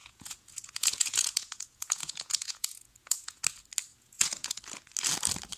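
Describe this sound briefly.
Foil Pokémon Sun & Moon booster pack wrapper crinkling and being torn open by hand.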